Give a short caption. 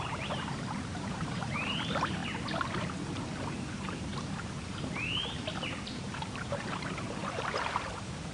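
Lakeshore sounds: water lapping and splashing at the shore.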